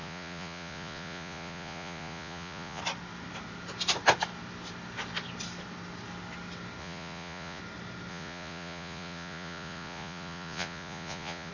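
A few light clicks and taps of 3D-printed plastic cowl parts and metal hemostats being handled, the loudest cluster about a third of the way in and one more near the end, over a steady low hum.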